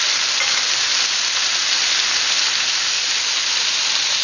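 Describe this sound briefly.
Thin turkey cutlets sizzling in a frying pan with a little water added: a steady high hiss as the water steams them and lifts the cooking juices off the pan.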